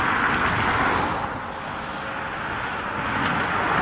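Twin-engine Airbus A330-200 jet on final approach, a steady rushing jet noise over a low rumble, swelling again near the end as the airliner comes closer.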